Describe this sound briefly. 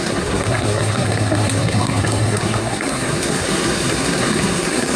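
Pans simmering on the stove, chicken pieces in broth and a tomato-mushroom sauce cooking down: a steady, soft bubbling.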